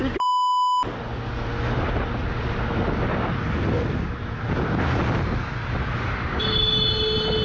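A censor bleep, one steady beep of about half a second, about half a second in, with all other sound cut out under it. Then the running motorcycle and wind rush of riding in traffic, recorded on a helmet camera, with a steady pitched tone joining near the end.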